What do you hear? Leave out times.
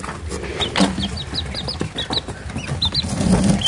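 Three-day-old quail chicks peeping.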